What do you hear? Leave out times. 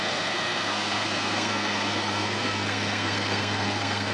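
Boeing 777 twinjet's engines winding down after landing on a wet runway, a slowly falling whine over the steady hiss of heavy rain and spray.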